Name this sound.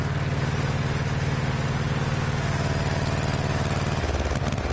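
tractor engine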